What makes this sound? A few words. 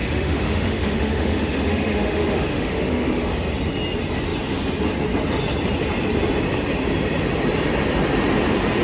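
freight train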